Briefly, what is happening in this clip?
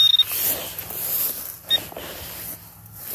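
Garrett handheld pinpointer alerting on a metal target in a dig hole: two short high beeps.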